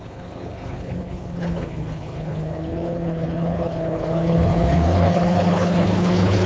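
Outboard jet boat engine running on plane, growing steadily louder as the boat approaches, with its pitch rising about four and a half seconds in. A steady low engine hum runs underneath.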